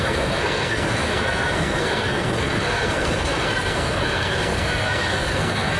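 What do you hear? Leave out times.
Empty coal cars of a long freight train rolling past, a steady rattle and rumble of steel wheels on rail with no let-up, and a faint high squeal wavering in and out above it.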